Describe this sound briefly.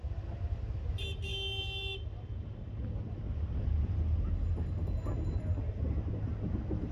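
Open-air riverside ambience.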